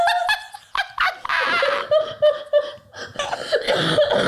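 Women laughing hard, in high-pitched squeals broken by breathless, wheezing stretches.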